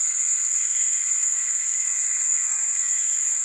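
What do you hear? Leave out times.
Summer woodland insect chorus: a steady, unbroken high-pitched drone of insects, with a fainter, lower steady tone beneath it.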